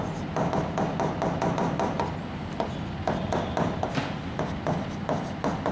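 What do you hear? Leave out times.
Marker pen writing on a whiteboard: a string of short, irregular taps and scratchy strokes as letters are written, over a steady low room hum.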